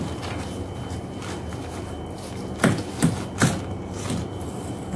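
Plastic suction tubes of a Kärcher WD1 wet-and-dry vacuum being handled and fitted together: a few sharp clicks and knocks from about halfway in, the loudest just before the end.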